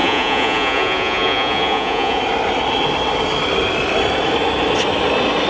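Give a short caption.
1/14-scale RC truck running steadily with a continuous engine-like drone and motor whine, over the steady din of the hall.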